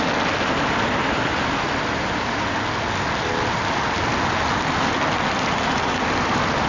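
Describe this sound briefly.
Steady road traffic: a constant hiss of tyres with the low hum of passing engines rising and falling.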